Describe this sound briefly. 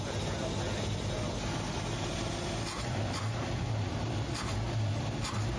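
Ford 289 V8 engine of a 1967 Mustang idling steadily at about 700 RPM, running on freshly set ignition timing after a distributor recurve.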